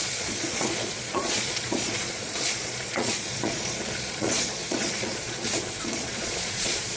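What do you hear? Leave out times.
Chopped onion, capsicum and tomato with spice powders sizzling in a steel pan as a metal spatula stirs and scrapes them, with irregular clicks where the spatula strikes the pan.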